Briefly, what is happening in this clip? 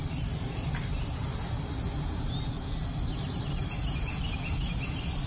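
Outdoor summer ambience: a steady low rumble and an even hiss of insects.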